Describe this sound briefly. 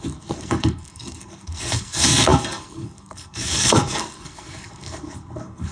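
Large kitchen knife dicing an onion on a wooden chopping board.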